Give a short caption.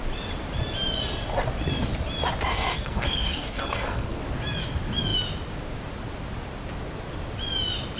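A steady high-pitched drone of crickets or similar insects runs throughout.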